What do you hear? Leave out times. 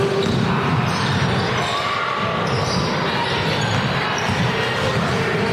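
Live basketball play on a hardwood gym floor: the ball bouncing and sneakers squeaking, over a steady background of voices from players and spectators, echoing in the hall.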